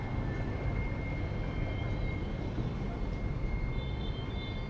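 Steady noise of aerated live-seafood tanks, with water churning and pumps running, and a thin steady high whine over it.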